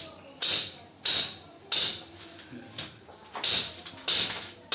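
Hammer blows on a chisel cutting into a masonry wall for concealed wiring. There are about nine sharp, evenly paced strikes, roughly three every two seconds, each ringing briefly, with two softer taps in the middle.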